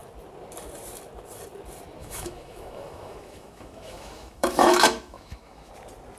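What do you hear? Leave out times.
Crisp fried onions rustling faintly as they are scattered by hand over cooked rice in an aluminium pot, a soft dry scraping.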